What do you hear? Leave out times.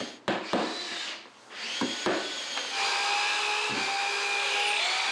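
Wood-floor work with hand and power tools. First a quick run of sharp taps and scraping as a chisel cuts into the wooden floor.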